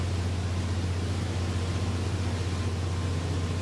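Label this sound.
boat engine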